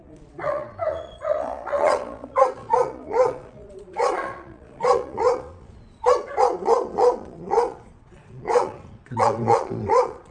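Dogs barking repeatedly, in quick runs of short barks with brief pauses between runs.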